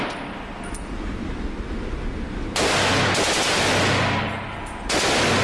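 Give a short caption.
Gunshots in an echoing indoor range. One shot with a long echo tail comes early.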